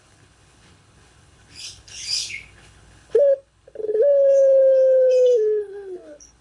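Puter pelung (ringneck dove, Streptopelia risoria) cooing: a short note, then a long drawn-out coo held steady and sinking slowly in pitch, a lower falling note, and a wavering, warbling note near the end. A brief rustling noise comes before the call, about one and a half seconds in.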